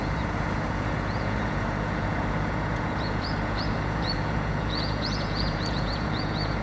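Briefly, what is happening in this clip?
Steady low engine hum.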